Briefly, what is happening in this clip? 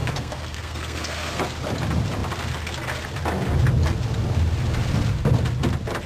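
High-pressure water jet blasting hardened concrete off the inside of a truck mixer drum: a loud, steady rushing hiss dotted with sharp cracks and clatter as concrete breaks away. A low steady drone runs underneath.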